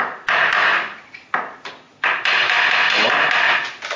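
Wooden mallet knocking on an end-grain cutting board blank in an irregular series of sharp knocks, tapping it down to sit flush with the CNC router table.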